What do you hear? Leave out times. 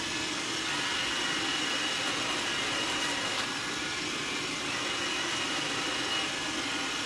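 Xiaomi Mi robot vacuum running as it cleans a laminate floor strewn with rolled oats and powder, a steady suction-fan whir with a faint high whine at times and a few light clicks.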